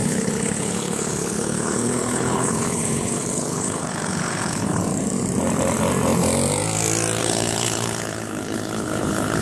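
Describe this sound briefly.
Several racing go-kart engines running hard as the karts lap and pass, their pitch rising and falling as they slow for the corner and accelerate out of it, swelling louder as karts come close.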